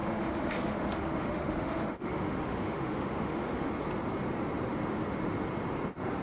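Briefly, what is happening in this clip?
Steady cabin noise of a Boeing 787-8 airliner in flight: an even rush of airflow and engine noise.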